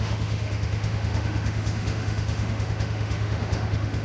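Hino SG260TI tractor head's J08E-UF six-cylinder turbo diesel idling steadily, a low, even drone.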